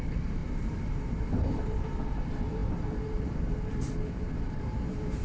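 Passenger train running at speed, heard from inside the carriage: a steady low rumble from the wheels on the track with a faint steady whine through it. A brief hiss comes about four seconds in.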